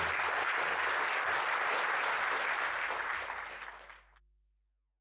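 Audience applause, a dense patter of many hands clapping, fading out about three and a half seconds in.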